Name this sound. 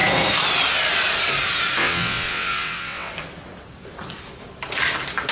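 screw gun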